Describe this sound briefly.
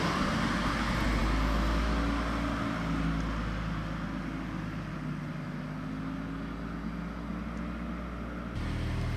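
Audi S3 Sportback's 2.0-litre turbocharged four-cylinder engine and exhaust heard from outside the car as it drives by and accelerates, in several short clips cut together with changing engine pitch.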